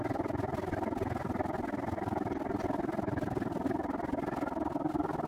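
Steady wind and riding noise on a camera carried on a moving bicycle, a constant rumble with no break.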